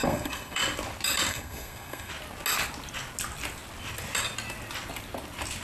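Metal spoon and fork clinking faintly against a plate a few times during a meal, as short scattered taps.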